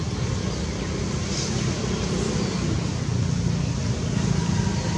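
Steady low rumble and hiss of outdoor background noise.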